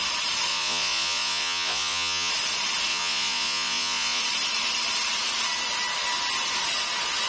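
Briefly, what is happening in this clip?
Sawmill saw running steadily while cutting meranti timber: an even, continuous hiss with a faint steady whine.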